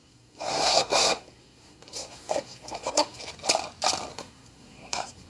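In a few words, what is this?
plastic cup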